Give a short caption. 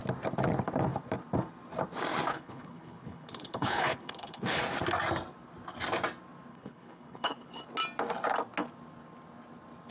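Plastic fuel pump locking ring being worked loose with a clamp-on metal ring tool.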